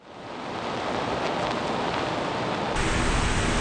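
A steady hiss with no tones in it. It fades in over the first half-second and jumps up in level with a small click about three seconds in.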